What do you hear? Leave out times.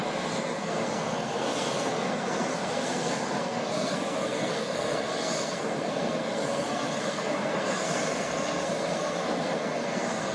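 Jet aircraft engines running steadily: an even, dense rush of noise with a faint steady whine over it.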